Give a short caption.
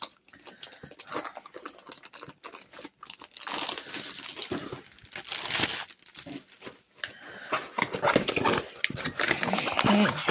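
Clear plastic wrapping crinkling as a rolled diamond-painting canvas is handled and unrolled.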